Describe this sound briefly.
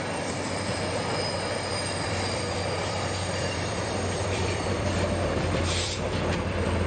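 Tri-Rail diesel commuter train passing close by.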